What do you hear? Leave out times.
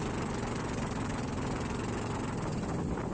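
Small motorboat's engine running steadily at speed, with water rushing and spraying along the wooden hull.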